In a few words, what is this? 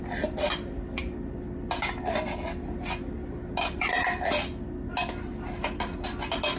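spoon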